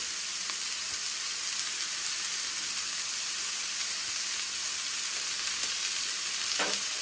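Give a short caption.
Shredded cabbage and carrot sizzling in a frying pan.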